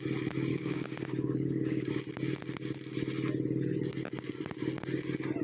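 Stick (arc) welding on a broken truck rear axle housing: the arc crackles and sizzles in runs of a second or two, breaking off briefly about three times, over a steady low hum.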